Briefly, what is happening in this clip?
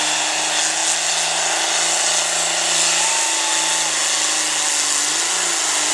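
John Deere farm tractor's diesel engine working at full load as it drags a weighted pulling sled, a loud steady drone.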